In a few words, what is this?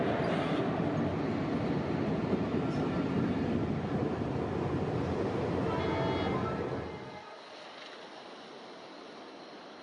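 locomotive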